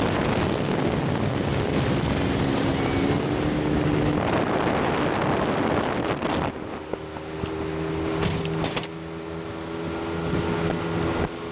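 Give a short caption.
Motorboat engine running steadily under a loud rush of wind and water spray.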